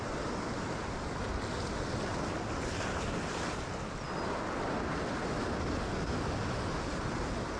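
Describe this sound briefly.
Ocean surf surging and breaking over a rock ledge, a continuous rush that swells louder several times as sets of waves wash in, with wind buffeting the microphone.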